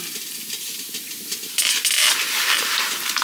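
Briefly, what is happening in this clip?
Crinkling of a small plastic sauce packet as it is squeezed, in several irregular bursts with short quieter pauses between them.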